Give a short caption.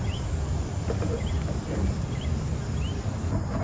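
Outdoor ambience: a steady high insect drone over a low rumble.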